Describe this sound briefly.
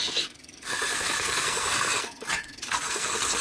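Turning tool cutting into a spinning wood block on a lathe: a continuous scraping hiss, broken by many short breaks.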